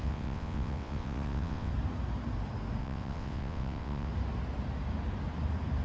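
Steady city background noise: a constant low rumble and hiss of distant traffic, with no distinct events standing out.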